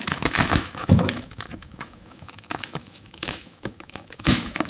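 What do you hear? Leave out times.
Clear packing tape and yellow plastic wrapping being ripped and peeled off a cardboard box in irregular bursts, with the plastic crinkling between tears.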